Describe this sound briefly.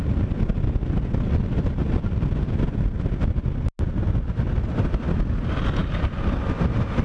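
Heavy wind rush on the microphone of a camera mounted on a moving Yamaha R15 V3 motorcycle.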